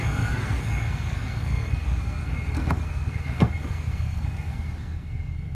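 A steady low rumble, with two sharp clicks about three and three and a half seconds in, the second the louder: a car door latch being worked as the 2012 Honda CR-V's rear door is opened.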